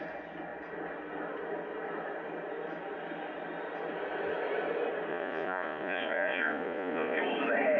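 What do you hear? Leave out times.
Lionel O-gauge ES44AC model locomotive's onboard sound system.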